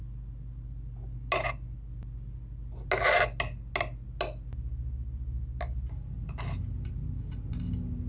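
Sand being added to a small glass tank and worked with a thin tool: a string of short scrapes and gritty rustles against the glass, the loudest a cluster about three seconds in, over a steady low hum.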